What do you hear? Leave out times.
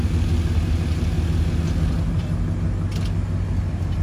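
Ram R/T pickup's Hemi V8 engine and exhaust, running steadily at low revs as the truck drives.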